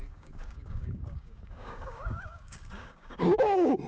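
Footfalls and handling knocks of a handheld camera carried at a run through dry grass. About two seconds in comes a short wavering call, and near the end a man's loud, drawn-out excited yell.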